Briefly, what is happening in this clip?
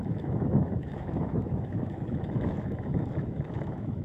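Mountain bike rolling fast down a dirt forest trail: a continuous rumble of knobby tyres on dirt and wind rushing over the microphone, broken by frequent small knocks and rattles from the bike over bumps.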